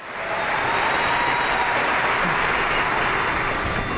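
Audience applauding, fading in over the first half second and then holding steady.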